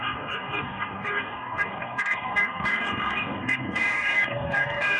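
Horns honking in many short, overlapping toots over steady street noise. A siren begins to rise near the end.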